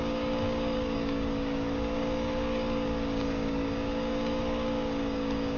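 Steady electrical mains hum in the recording: a few low pitches held together without change, with a couple of faint clicks.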